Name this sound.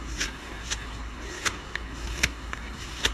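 carving knife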